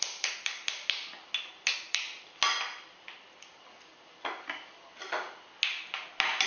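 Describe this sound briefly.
Cooked crab shells cracking and snapping as they are pulled apart by hand, with clicks against a plate. The sharp cracks come in irregular runs of rapid snaps, with short pauses between them.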